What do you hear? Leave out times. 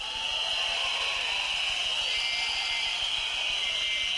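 A rally crowd blowing many whistles at once, a high-pitched steady blend with single whistle notes standing out, and faint voices underneath.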